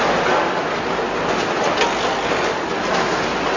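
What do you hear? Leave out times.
Ten-head combination weigher running with raw shrimp: a steady noisy wash of machinery and shrimp sliding through the hoppers, with scattered clicks of the bucket gates.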